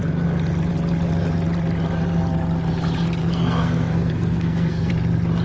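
Mercury outboard motor running steadily at trolling speed, a low even engine hum, with the wash of water behind the boat.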